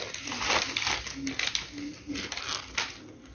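Plastic packet of champagne biscuits (ladyfingers) crinkling as biscuits are taken out: a run of irregular crackles that dies away about two and a half seconds in.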